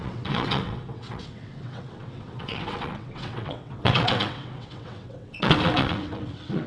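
Knocks, clunks and rustling as a person climbs down a ladder and walks off with a handheld camera. Two sharper knocks come about four seconds in and again shortly before six seconds, with a brief squeak alongside the second.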